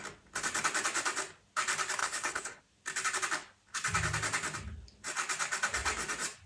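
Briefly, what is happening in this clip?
A pastel pencil being sharpened.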